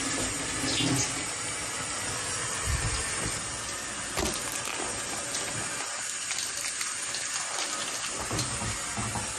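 Bread dumplings being handled onto a ceramic plate: a sharp knock against the plate about four and a half seconds in, then a couple of lighter knocks, over a steady hiss.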